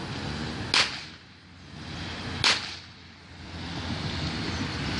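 Two gunshots about 1.7 seconds apart, each a sharp crack with a short fading tail, fired as the gunfire test of a dog's ZTP breed-suitability assessment.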